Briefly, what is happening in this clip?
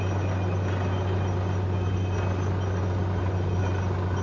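Truck-mounted borewell drilling rig running steadily under load as it drills.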